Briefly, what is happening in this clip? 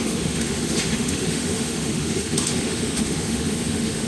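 Batter-coated cauliflower florets deep-frying in hot oil in an iron kadai.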